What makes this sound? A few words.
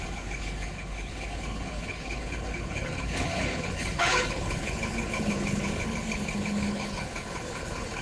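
vehicle horn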